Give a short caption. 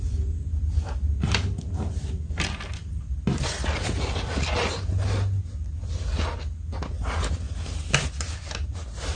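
Hands handling and unfolding a small toy canvas tent.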